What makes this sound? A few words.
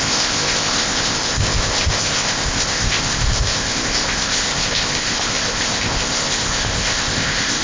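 rain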